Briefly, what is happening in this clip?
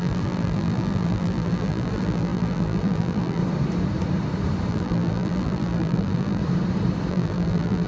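Steady cabin noise of an Air India Boeing jet airliner in flight: the low drone of the jet engines and rushing airflow, unbroken throughout.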